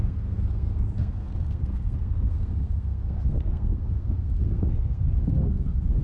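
Steady low drone of a passenger ferry's engine, with wind noise on the microphone.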